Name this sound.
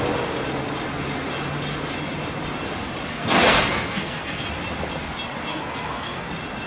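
crossing bell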